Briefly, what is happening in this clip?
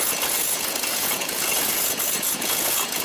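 Wood lathe turning a log while a gouge cuts into it: a loud, rapid clattering scrape of the tool on the spinning wood.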